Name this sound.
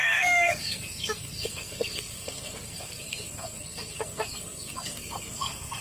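rooster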